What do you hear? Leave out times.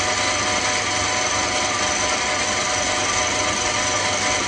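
Vertical milling machine running.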